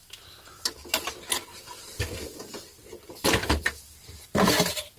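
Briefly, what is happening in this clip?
Knocks and plastic clatter of a WPL B-36 Ural RC model truck being handled and turned over onto its side on a wooden desk. There are several separate sharp knocks.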